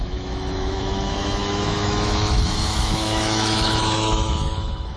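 A vehicle passing: a steady humming note with several overtones, under a rushing noise that swells to its loudest about three and a half seconds in and then fades.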